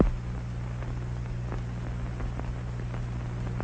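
Steady low hum and hiss of an old optical film soundtrack, with faint scattered crackles and one sharper click just after the start.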